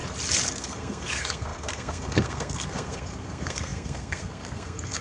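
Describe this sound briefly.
Water sloshing and splashing around the PVC-pipe floats of a homemade raft-kayak as a man's weight comes onto it, over a steady rumble of wind on the microphone.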